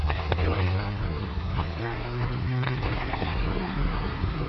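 Low, steady engine drone of the 1943-built lake freighter Mississagi as she passes on the river, with a few faint clicks over it.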